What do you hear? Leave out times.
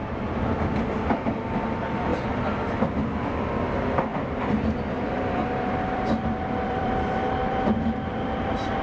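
Running sound heard inside the motor car of a JR West 201 series electric train: a continuous rumble of wheels and traction motors on the rails, with occasional knocks from the track. A faint motor whine rises slightly in pitch in the latter part. No chopper-control whine is heard, because this car has no chopper unit.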